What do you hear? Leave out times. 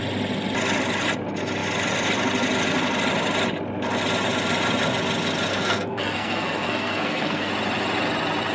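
Wood lathe running with a low hum while a turning chisel cuts a spinning wooden blank, a steady dense hiss of shaving.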